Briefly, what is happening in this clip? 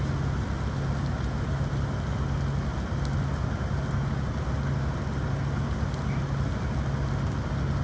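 Semi truck's diesel engine idling close by: a steady low drone over a constant rushing noise.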